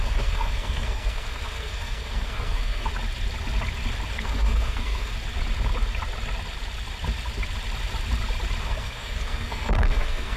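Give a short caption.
Mountain stream water rushing steadily, with a deep rumble underneath.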